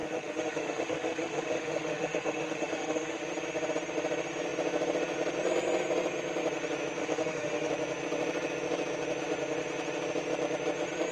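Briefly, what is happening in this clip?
The brushless motors and 10-inch propellers of a QAV-R 2 XL FPV quadcopter in flight, heard from on board as a steady whirring buzz.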